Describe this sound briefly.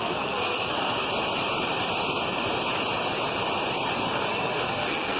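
Swollen, muddy river in flood after heavy rain, rushing and churning over rock ledges in rapids: a steady, loud wash of white water.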